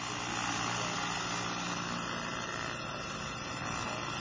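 Radio-controlled scale CH-47 Chinook model helicopter hovering low over the ground on its approach to land, its twin rotors and drive running. It makes a steady drone with a strong high hiss, growing louder over about the first second and a half as it comes nearer, then holding steady.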